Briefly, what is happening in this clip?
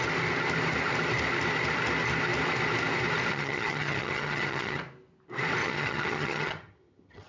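Easymaxx compact sewing machine running steadily as it stitches through t-shirt fabric, after a few soft clicks of handling.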